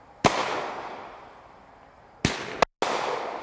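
Phantom Fireworks Wicked Willows aerial firework bursting: two sharp bangs about two seconds apart, the second with a smaller crack just after it. Each bang is followed by a noisy tail that fades over about two seconds.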